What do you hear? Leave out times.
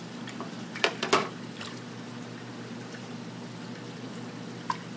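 Water splashing and trickling in a cichlid aquarium as the fish churn the surface while feeding, over a steady low hum. A few sharp splashing clicks stand out.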